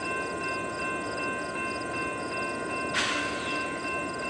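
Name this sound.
crossing bell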